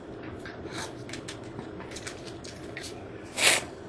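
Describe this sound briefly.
Close-up eating sounds: faint small clicks.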